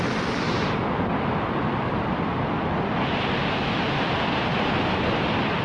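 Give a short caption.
Steady rushing roar of a muddy river in full flood.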